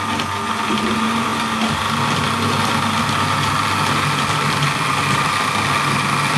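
Model railway diesel locomotives running along the layout's track: a steady hum of small electric motors and wheels on the rails.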